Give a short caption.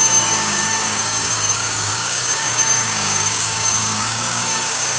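Cordless bedding vacuum cleaner running steadily with a constant whine, its low hum swelling and dipping as it is pushed back and forth over a mattress.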